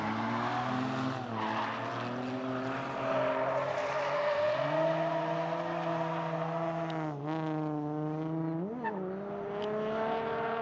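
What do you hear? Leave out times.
Drift cars at full throttle, their engines revving up and down again and again through the corners, with tyres squealing as the cars slide.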